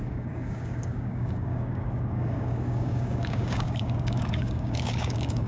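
A steady low hum throughout. From about three seconds in come splashes and clicks as a smallmouth bass thrashes at the top of the ice-fishing hole while it is landed.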